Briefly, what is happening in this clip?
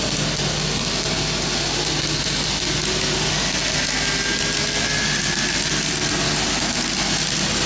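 N-gauge model train, a KATO JR Shikoku N2000 series five-car set, running on curved track.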